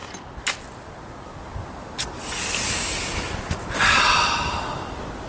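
Two sharp knocks, half a second apart near the start, as the hatchet head of a cheap 6-in-1 camp tool strikes. A lighter click follows about two seconds in, then two loud breathy rushes of noise, each about a second long.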